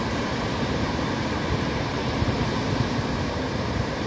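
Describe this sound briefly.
Ocean surf breaking and washing up the beach, a steady rush of noise.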